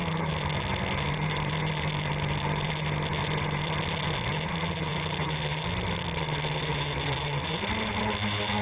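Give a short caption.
Blade 350 QX quadcopter's four electric motors and propellers, heard from its onboard camera.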